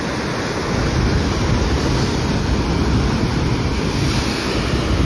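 Ocean waves surging and breaking against a sandstone rock shelf in a continuous wash, with wind buffeting the microphone. The surf eases a little near the end.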